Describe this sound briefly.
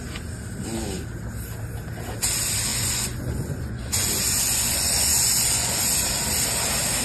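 Compressed-air paint spray gun with a gravity-feed cup hissing as it sprays.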